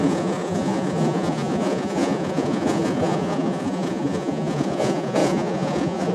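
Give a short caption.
Hankyu 5300-series electric train running along an underground station platform: the rumble of its wheels and running gear with clicks over the rail joints, echoing off the station walls.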